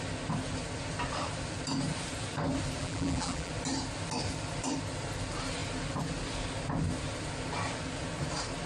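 Metal ladle knocking and scraping against a wok while stir-frying cubes of sweet potato jelly, about a dozen irregular clinks over a steady sizzle of frying.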